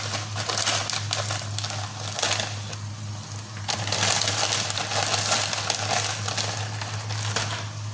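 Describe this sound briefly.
Irregular rustling and crinkling that swells and fades, over a steady low hum.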